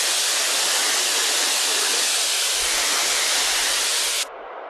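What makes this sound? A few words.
garden hose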